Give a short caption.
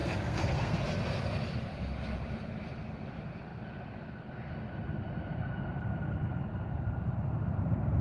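Frontier Airlines Airbus A320-family jet landing.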